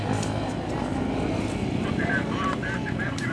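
Enduro motorcycle engines running steadily nearby, with people talking over them in the second half.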